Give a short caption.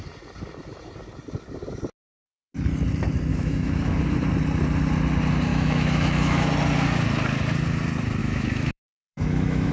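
Hammerhead Mudhead 208R buggy's small single-cylinder engine running.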